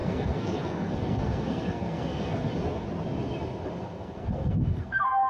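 LHB passenger coaches of an express train rolling past at speed, a steady rushing that fades as the last coach goes by. About five seconds in, a tune starts.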